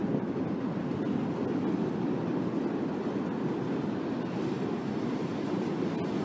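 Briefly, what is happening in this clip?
Freight train of coal hopper cars rolling past close by: a steady rumble of steel wheels on rail, with occasional clacks.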